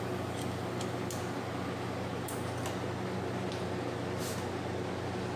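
Window-type TCL air conditioner running with a steady hum, the unit switched on during thermostat testing. Several sharp metallic clicks and ticks at uneven intervals, from a screwdriver working on the thermostat switch, and a brief hiss about four seconds in.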